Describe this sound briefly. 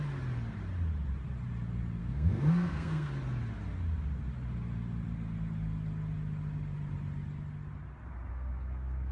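The 2015 BMW M235i's 3.0-litre twin-scroll turbo inline-six revved in short blips while parked, dropping back to a steady idle in between. The first few revs are heard inside the cabin. The later ones are heard from behind the car at the twin exhaust tips.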